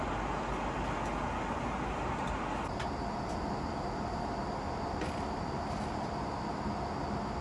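Steady airliner cabin noise inside an Airbus A330 during descent: the even rumble and rush of engines and airflow. A faint steady high tone joins about two and a half seconds in, with a couple of light clicks.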